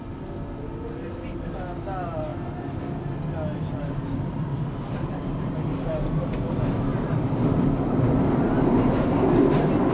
Soundscapes > Indoors
A recording at a London underground station.